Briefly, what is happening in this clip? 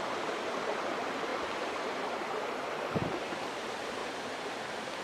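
A waterfall and the rocky stream below it, rushing steadily.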